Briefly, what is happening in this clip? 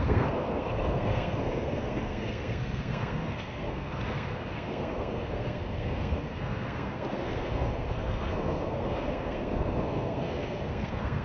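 Water rushing along the hulls of a Tornado catamaran under sail, with wind buffeting the onboard microphone.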